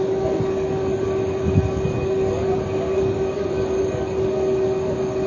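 PESA Elf (EN76) electric multiple unit arriving at low speed, its traction motors giving a steady whine over a low rumble of wheels on rail.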